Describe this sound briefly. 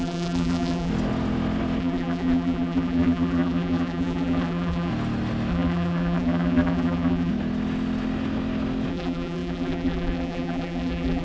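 Can-Am Maverick side-by-side's engine running loud and steady under way, holding an even pitch.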